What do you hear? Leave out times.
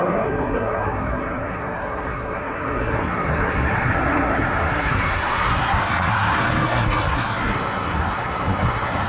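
Airbus A330-343 airliner's twin Rolls-Royce Trent 700 turbofans at climb-out thrust.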